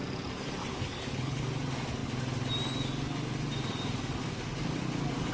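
Motorcycle engine running steadily at low revs as the bike is edged through deep floodwater, the drone growing a little stronger about half a second in.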